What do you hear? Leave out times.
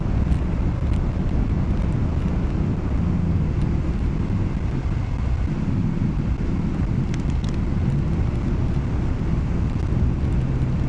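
Steady low rumble of tyres and engine heard inside a car's cabin while driving.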